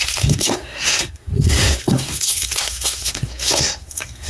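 A deck of tarot cards being shuffled by hand: a string of irregular papery swishes and light clicks as the cards slide and tap against each other.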